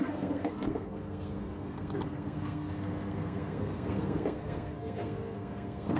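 Class 312 electric multiple unit running at speed, heard from inside the carriage: a steady hum of the traction motors with several held tones over the rumble of wheels on track.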